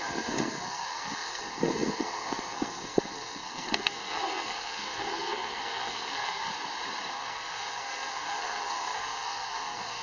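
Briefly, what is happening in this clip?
Steady outdoor wash of wind and water noise.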